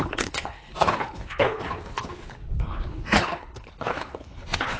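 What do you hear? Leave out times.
Empty aluminium drink cans clattering as they are pulled out of a plastic wheelie bin and tossed into a steel drum of scrap cans, with rubbish being rummaged through. The knocks come irregularly, and two of the hits ring briefly.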